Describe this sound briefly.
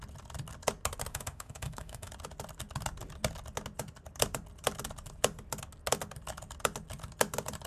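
Fast two-handed typing on a Corsair K100 AIR ultra-thin wireless keyboard with Cherry MX Ultra Low Profile mechanical switches: a dense, uneven patter of short key clicks, with some strikes louder than others. The keyboard is not especially quiet for a low-profile board.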